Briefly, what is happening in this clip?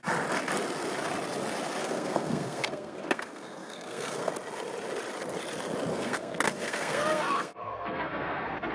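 Skateboard wheels rolling over concrete, broken by many sharp clacks and bangs of the board hitting the ground.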